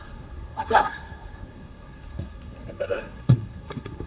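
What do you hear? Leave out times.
Players' shouts across a five-a-side astroturf pitch, punctuated by sharp thuds of a football being kicked.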